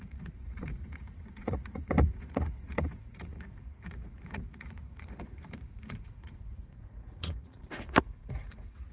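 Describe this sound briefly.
Irregular small clicks, ticks and clatter of a screwdriver and fingers working at the hard plastic housings and connectors of a 2007 Honda Fit's steering column, pushing a part down to free it, over a steady low rumble.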